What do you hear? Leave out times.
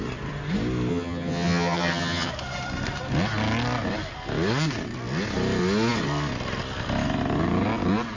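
Small youth dirt bike engines revving as riders pass one after another, the pitch rising and falling with the throttle.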